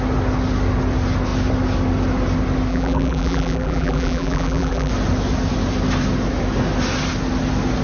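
Fire engine running at a burning building as firefighters work a hose: a loud, steady engine drone with a constant low hum under a rushing noise, and a brief hiss about seven seconds in.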